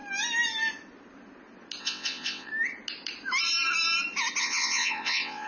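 Indian ringneck parakeet calling in quick bursts of high, wavering notes, with a quieter gap holding a few sharp clicks about two seconds in before the chatter picks up again.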